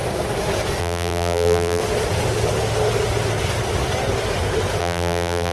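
Car engine idling steadily, with a low hum that strengthens in the middle, over a murmur of crowd voices.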